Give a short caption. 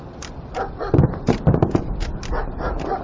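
Fireworks going off: a rapid series of sharp pops and cracks.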